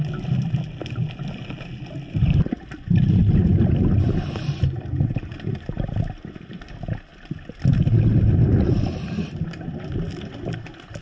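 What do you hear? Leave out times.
A scuba diver breathing underwater through a regulator.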